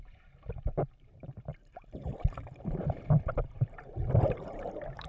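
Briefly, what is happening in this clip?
Muffled water heard underwater: uneven sloshing and gurgling in surges, with scattered sharp knocks and clicks.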